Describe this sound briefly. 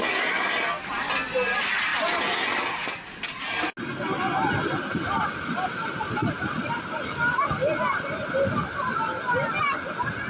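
Indistinct voices over a steady noisy background, broken by three brief dropouts to silence.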